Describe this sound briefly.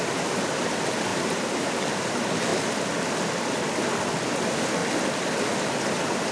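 Fast mountain river in spring flow rushing over rocks and rapids, a steady, unbroken roar of white water.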